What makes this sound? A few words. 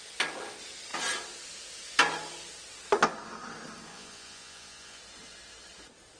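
griddle cooking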